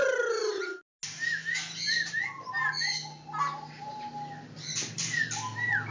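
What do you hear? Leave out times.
Caged songbirds, among them straw-headed bulbuls (cucak rawa), calling and singing in loud whistled glides and chirps.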